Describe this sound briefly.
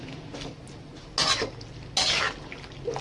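Slotted metal spatula scraping and stirring a thick pork-and-vegetable stew in a large metal pan.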